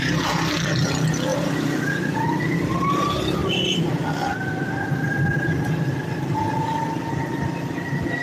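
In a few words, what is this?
road traffic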